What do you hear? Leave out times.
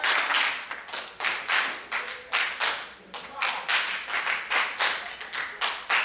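Body percussion.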